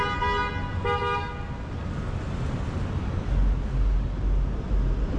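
A car horn honks twice in quick succession, each blast about half a second long, over steady street traffic noise. A deeper traffic rumble grows louder past halfway through.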